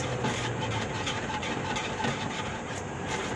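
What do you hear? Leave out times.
Wire hand whisk beating egg white and sugar in a plastic bowl, a fast steady clatter of wires against the bowl, as hot agar-agar is mixed into the foam.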